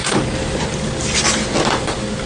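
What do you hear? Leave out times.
A hardcover picture book being opened and its pages handled: scattered soft taps and paper rustles over a faint steady hum.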